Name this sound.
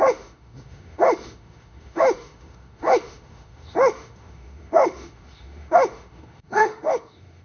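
dog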